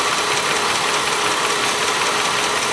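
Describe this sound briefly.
2008 Chevy Caprice engine idling with the air conditioning on, a steady running noise with a constant hum through it, while the A/C system is being charged with refrigerant at low engine speed.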